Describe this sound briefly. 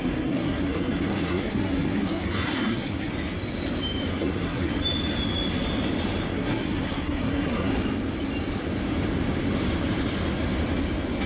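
Freight train of container flat wagons rolling slowly past: a steady rumble of wheels on rail.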